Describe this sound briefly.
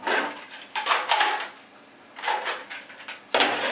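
Sharp plastic clacks and knocks as an airsoft M4A1 rifle is handled and its magazines are set down and stacked on a tabletop.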